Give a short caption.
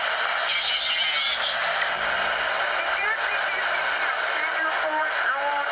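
Ranger RCI-69FFC4 10-meter transceiver's speaker receiving single-sideband voice signals while the frequency is tuned.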